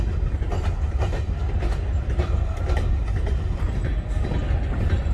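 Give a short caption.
Covered hopper cars of a freight train rolling past at close range: a steady low rumble of steel wheels on rail with a continuous run of clicks as the wheels pass over rail joints.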